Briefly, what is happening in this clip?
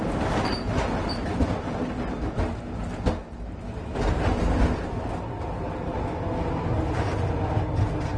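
Historic tram running along its track, heard from on board: steady running noise of the car on the rails.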